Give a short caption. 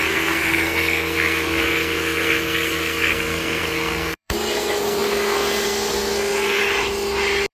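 Pressure washer running with a steady hum under the hiss of its water jet spraying a dirt bike's wheels and fender.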